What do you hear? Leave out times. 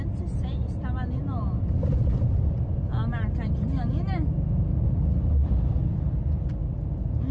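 Scania 113 truck's six-cylinder diesel engine running at a steady cruise, heard from inside the cab as a constant low drone.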